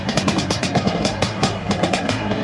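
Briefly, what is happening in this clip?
Honda CR480 two-stroke single-cylinder motocross engine running after start-up.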